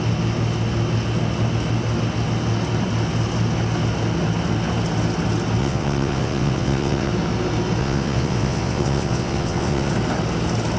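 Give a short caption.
1998 IHI 35J mini excavator's diesel engine running steadily under load as the machine drives on its tracks and swings its boom.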